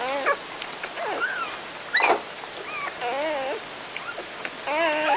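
Newborn Gordon Setter puppies crying: a series of short, wavering whimpers and squeals, with one sharp, louder squeak a little under two and a half seconds in.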